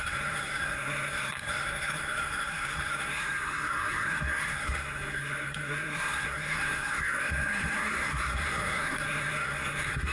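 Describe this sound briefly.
Ski-Doo MXZ 670 snowmobile's two-stroke twin running through an aftermarket Walker silencer while riding, revving up and easing off several times. A few sharp knocks stand out over the engine.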